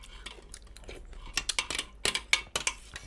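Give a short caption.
Fork and spoon clinking and scraping against a stainless steel plate, in many short, sharp clinks, with chewing in between.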